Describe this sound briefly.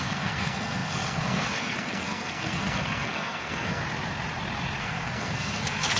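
Rusty steel hatchet head scrubbed by hand to take off the rust, a steady scratchy rubbing with now and then a sharp click.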